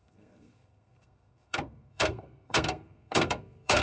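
Hammer striking steel on a car's suspension underside: five hard blows about half a second apart, starting a little under two seconds in, each with a short metallic clang. The part is being beaten out to fit.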